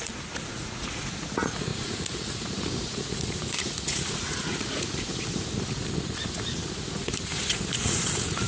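Handfuls of small wet raw fish dropped by hand into boiling fish curry: soft wet patters and a few sharp clicks over a steady hiss from the pot.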